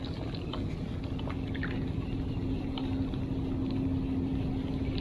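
Steady low hum and rumble of a boat motor running, with a few faint light ticks scattered through it.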